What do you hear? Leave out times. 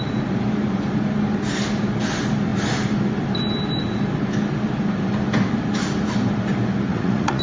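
Lenoxx AF1200 air fryer oven running with a steady fan hum, its control panel giving four short high beeps as buttons are pressed, with a few brief rustles in between.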